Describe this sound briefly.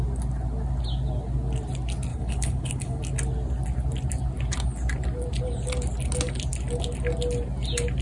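Tabby cat chewing food from a plate: a steady run of soft, irregular clicks and smacks.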